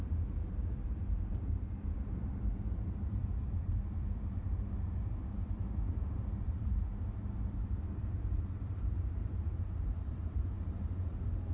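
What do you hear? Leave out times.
Steady low rumble of a car's engine and tyres on the road, heard from inside the moving car's cabin, with a couple of faint clicks.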